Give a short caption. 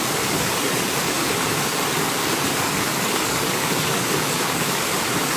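Bigăr Waterfall: many thin streams of water falling over a moss-covered rock dome and splashing into the pool below, a steady rushing hiss.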